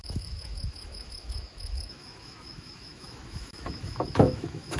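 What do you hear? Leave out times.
Insects chirping in a fast, high-pitched pulsing trill over a low rumble on the microphone.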